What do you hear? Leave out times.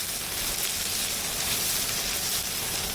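Pork belly, aged kimchi and onions frying in their fat on a hot griddle plate, a steady sizzle.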